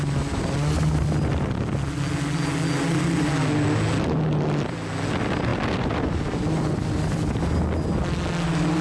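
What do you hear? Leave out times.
FPV quadcopter's motors and propellers buzzing steadily, heard from the camera on board, the pitch drifting up and down with the throttle.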